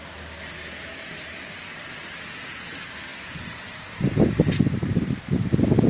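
A steady hiss. About two-thirds of the way through, a much louder, irregular low rumble of air buffeting the microphone starts and keeps going.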